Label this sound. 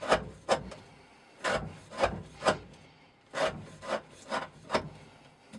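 knife shaving wood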